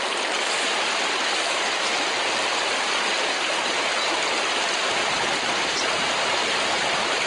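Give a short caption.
Shallow, rocky river running over stones.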